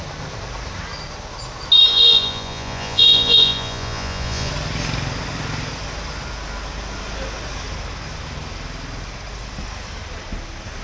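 Motorbike horn giving two quick double beeps about a second apart, over a steady low rumble of street traffic.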